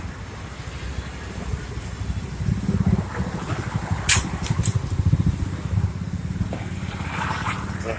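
A motor vehicle engine running close by, its low pulsing rumble growing louder about two seconds in and staying up until near the end. Two short sharp clicks about halfway through.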